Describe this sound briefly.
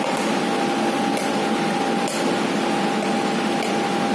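Scattered light clicks and taps of acrylic panels being slotted and pressed together by hand, over a steady machine hum with a few constant tones.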